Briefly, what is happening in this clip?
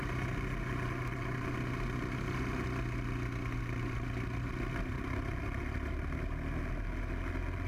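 Onboard sound of a racing kart's Briggs & Stratton World Formula single-cylinder four-stroke engine at high revs, a steady engine note under wind noise.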